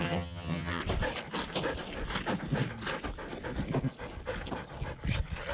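Kelpie sheepdog panting hard close up as it runs, with irregular knocks and rustles from the camera strapped to its body jostling with each stride.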